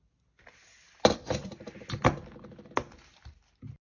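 Rustling and handling of a metal binder ring mechanism and a leather planner binder on a desk, with three sharp knocks, the loudest about a second in and the others about two and three seconds in.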